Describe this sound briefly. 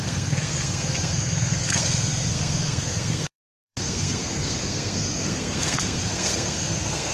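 Steady low rumble of outdoor background noise with a faint steady high ringing above it and a few faint clicks.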